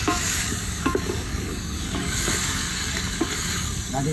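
Meat and onions frying in ghee in a metal pot over an open wood fire, sizzling steadily, with a few sharp clinks of a spoon against the pot as it is stirred.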